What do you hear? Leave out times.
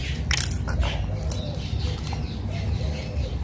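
Sulcata tortoise biting and chewing salad vegetables.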